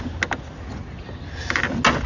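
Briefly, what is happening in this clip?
Plastic interior trim panel being pulled off a 2012 Toyota RAV4's rear hatch.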